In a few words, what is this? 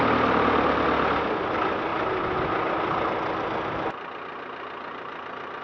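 forklift engine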